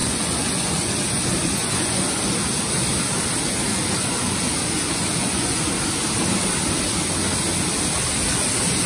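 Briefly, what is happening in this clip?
Istobal M'NEX 22 rollover car wash at work: a steady rush of water spray and spinning wash brushes scrubbing a car.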